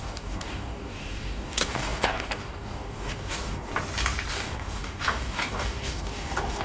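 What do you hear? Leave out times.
Hands handling papers and small things on a desk: irregular rustles and taps, about a dozen, over a low steady room hum.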